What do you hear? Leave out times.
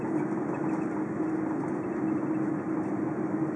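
Steady cabin drone of an Airbus A330 taxiing out, its engines near idle: an even rushing noise over a constant low hum.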